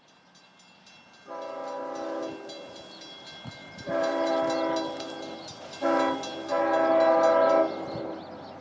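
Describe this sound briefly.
Long Island Rail Road diesel train's horn sounding the grade-crossing signal: long, long, short, long, the pattern a train blows on approach to a road crossing.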